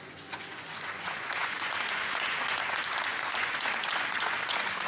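Audience applause breaking out as the last piano notes die away, building within a second or two to steady, dense clapping.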